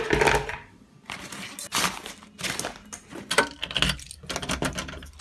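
Rustling and clattering as things are handled, then a bunch of keys jangling as a key is turned in a door's deadbolt lock, in a string of small irregular clicks.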